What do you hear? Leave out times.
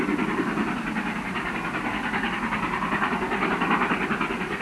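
Two Victorian Railways steam locomotives, R class R711 and K class K183, double-heading a train: the exhaust of both engines working under heavy steam, heard from a distance as a steady rush of noise.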